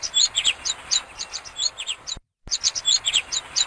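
Small birds chirping in rapid, quick high notes. The sound cuts out abruptly for a moment about two and a half seconds in, then starts again.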